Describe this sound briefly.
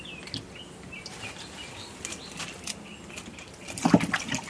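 Handling noises of food preparation: scattered knocks, clinks and rustles as ingredients and metal bowls are moved about on a table, with a few sharper knocks standing out.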